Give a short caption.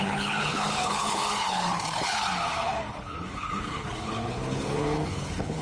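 A Volvo estate car doing donuts: its engine is held at high revs, the pitch rising and falling as the throttle varies, while the rear tyres squeal and skid on the asphalt.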